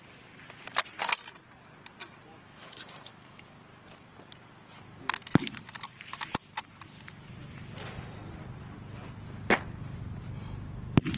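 Mauser K98k bolt-action rifle (converted to 7.62x51mm) being reloaded between shots: scattered sharp metallic clicks and clacks as the bolt is worked and a round chambered, the two loudest near the end. A low rumble builds up in the second half.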